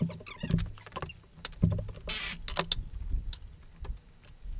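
Metal clinking and rattling of a motorcycle drive chain and hand tools as the chain is worked onto the front sprocket, with irregular knocks and a brief hiss about two seconds in.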